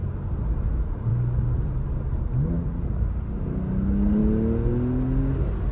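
Twin-turbo flat-six of a 2019 Porsche 911 Targa 4S, heard from the open cabin while driving: a quick rising rev blip about two and a half seconds in as the automatic rev-matching blips the throttle on a downshift of the seven-speed manual, then the engine pulls with rising pitch for a couple of seconds before settling.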